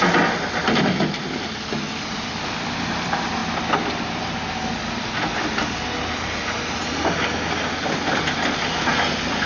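Heavy diesel earthmoving machinery running steadily, with scattered knocks and clanks. It is louder for about the first second and a half.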